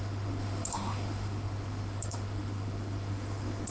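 Button clicks of a computer pointing device selecting items in an installer screen: three quick double ticks (press and release), about a second and a half apart, over a steady low hum.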